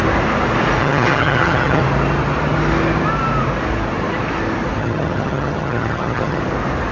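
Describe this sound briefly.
Steady jet engine roar of a Boeing 777-200ER airliner flying overhead.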